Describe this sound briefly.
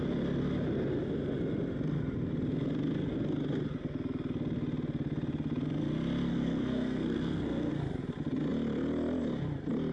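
Enduro dirt bike's engine running at low revs over rough ground, its pitch rising and falling with the throttle.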